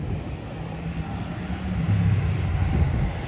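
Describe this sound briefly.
Delivery van's engine idling.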